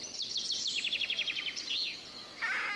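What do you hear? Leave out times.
Songbirds singing in a forest.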